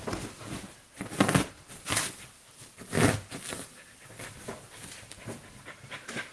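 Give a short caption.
A Samoyed rummaging with its nose through a pile of laundry on a bed: clothes rustling with the dog's panting.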